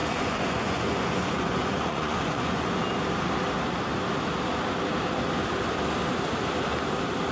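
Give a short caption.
HXD1G electric locomotive hauling passenger coaches past at low speed: a steady wash of running noise.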